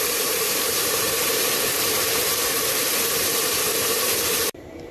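Mutton liver masala sizzling steadily as it fries in a pot, cutting off suddenly near the end.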